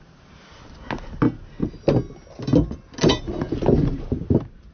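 Irregular wooden knocks and clatter from deck demolition, as a steel pry bar and loose boards are handled over the bare joists. There are about a dozen hits, starting about a second in, with a brief metallic ring among them.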